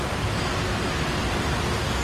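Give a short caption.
Steady low rumble of distant road traffic.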